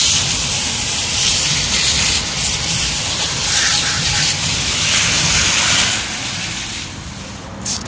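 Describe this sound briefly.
Wheel cleaning.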